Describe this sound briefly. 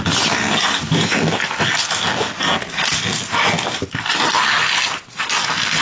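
Inflated latex modelling balloon squeaking and rubbing under the fingers as it is twisted and squeezed into bubbles, in short irregular squeaks.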